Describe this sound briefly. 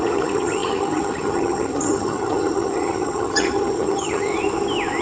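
Woodland ambience.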